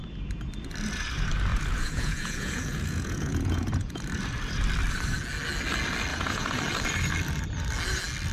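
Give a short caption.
Spinning fishing reel being cranked in spells with a couple of short pauses, its gears whirring and clicking as line is wound in.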